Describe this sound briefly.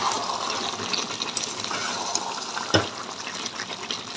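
Chicken simmering and sizzling in gravy in a metal kadai, a steady hiss with bubbling, with occasional short clinks and scrapes of a metal spatula against the pan.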